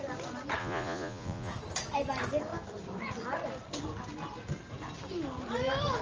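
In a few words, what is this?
voices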